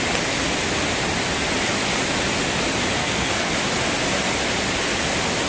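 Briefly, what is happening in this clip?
Steady rush of a fast-flowing river over rocks, an even, unchanging noise.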